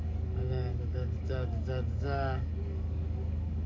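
A woman's voice murmuring indistinctly under her breath for about two seconds, over a steady low hum that runs throughout.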